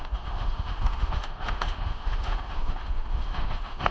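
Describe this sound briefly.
Mountain bike ridden fast over a rough dirt trail: irregular rattling and knocking from the bike as it goes over bumps, tyres rolling on dirt, and a heavy wind rumble on the microphone.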